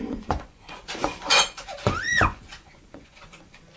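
A baby slapping his hands on a plastic high-chair tray: a quick, uneven series of slaps and knocks, the loudest about a second in. A short high squeal rises and falls about two seconds in.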